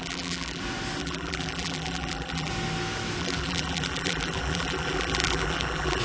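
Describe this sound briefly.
Steady mechanical hum with several held tones from a powered-up Eurotech 730-SLY CNC turning center standing idle, not cutting.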